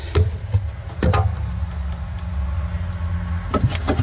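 A few sharp clicks and knocks of plastic hose and plumbing fittings being handled, over a steady low hum.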